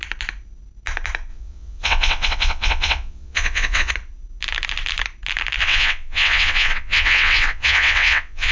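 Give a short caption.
Fast typing on a Leobog Hi8 mechanical keyboard with HMX x Sillyworks Hyacinth V2 linear switches, a polycarbonate plate, full foam and XDA-profile PBT keycaps: a dense, poppy clatter of keystrokes.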